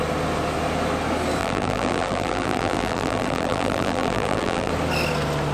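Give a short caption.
Ride-on street sweeper's engine running steadily as the machine is worked off its trailer.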